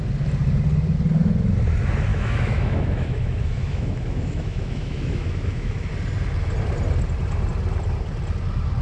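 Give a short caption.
BMW R1200GS boxer-twin motorcycle engine running steadily under way on a gravel track.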